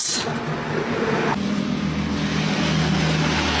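A motor vehicle engine running with a low steady hum that grows slowly louder and cuts off abruptly near the end.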